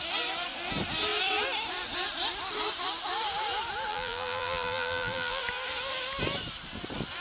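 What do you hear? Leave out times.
Several nitro-powered 1/8-scale off-road RC buggies racing, their small glow engines whining high and rising and falling in pitch as they accelerate and back off.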